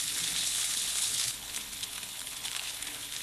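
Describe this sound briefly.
Green onions frying in a skillet greased with butter-flavoured cooking spray: a steady sizzle with scattered sharp pops.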